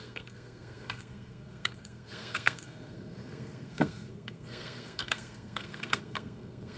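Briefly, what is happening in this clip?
Computer keyboard keys pressed by a cat's paws: irregular, scattered key clicks, with softer shuffling between them.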